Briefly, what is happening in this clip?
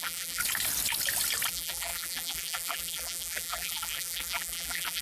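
Water trickling and dripping steadily.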